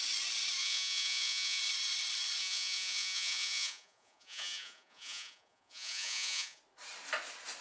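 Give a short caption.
Lego robot's small electric motors whirring as they drive its arm and frame along toothed gear racks.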